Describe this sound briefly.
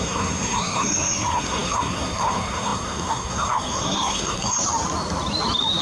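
Common toads croaking in a pond during spawning, short calls repeated many times, with songbirds chirping and whistling over them.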